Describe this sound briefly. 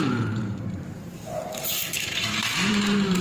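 Die-cast toy cars driven by hand across a granite floor and knocked into each other.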